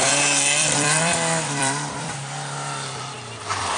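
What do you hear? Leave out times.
Rally-prepared Ford Escort engines running hard on a stage. The pitch climbs and drops repeatedly with throttle and gear changes.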